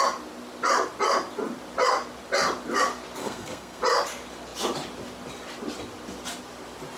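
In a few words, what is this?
dog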